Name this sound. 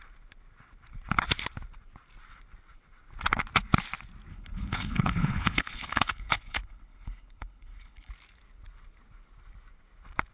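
skis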